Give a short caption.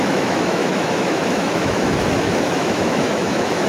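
Mississippi River white water rushing steadily over a broad rock ledge, an even, continuous wash of noise.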